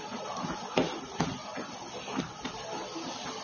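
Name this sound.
pan stirring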